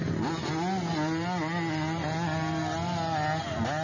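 Dirt bike engine held at high revs on a hill climb, a steady buzzing pitch that wavers slightly, then drops about three and a half seconds in and climbs again. It cuts in after a brief silence at the start.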